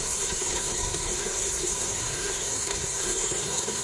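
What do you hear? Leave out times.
Chicken pieces and spice masala frying in oil in a clay pot, a steady sizzling hiss.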